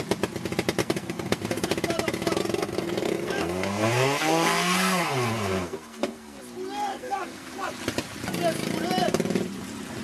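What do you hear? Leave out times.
Trials motorcycle engine running in short blips and bursts of throttle as it climbs over rocks.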